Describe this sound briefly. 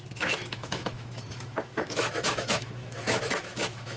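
Kitchen knife slicing peeled mangoes held in the hand over a plastic cutting board: a run of sharp, irregular cutting clicks and knocks, often several in quick succession, over a steady low hum.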